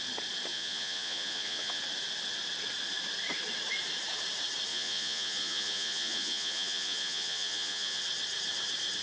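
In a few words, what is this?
insects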